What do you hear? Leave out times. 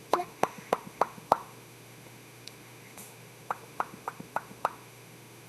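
A baby blowing a buzzing raspberry through her lips.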